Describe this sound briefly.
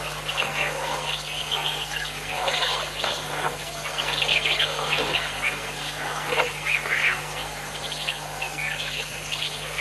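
Wild birds calling and chirping in the bush, many short overlapping calls and sweeps with no pause, over a faint steady low hum.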